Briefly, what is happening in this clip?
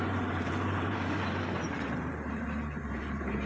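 Bulldozer's diesel engine working steadily.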